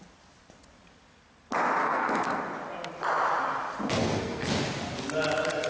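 Three sudden, loud thuds echoing in a large hall: the first about one and a half seconds in, the others a second or so apart. Each fades out in the room. Men's voices follow near the end.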